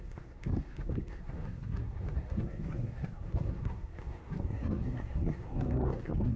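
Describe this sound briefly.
A runner's footfalls on asphalt, with wind rumbling on the microphone. Voices come from people along the course.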